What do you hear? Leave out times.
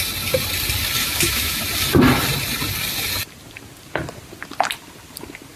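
A steady hiss from a pot of water with pumpkin and sweet potato heating on the stove.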